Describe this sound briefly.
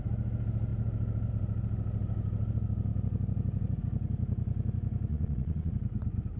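Triumph Bonneville Bobber's 1200 cc parallel-twin engine running under way in city traffic, heard from the rider's seat.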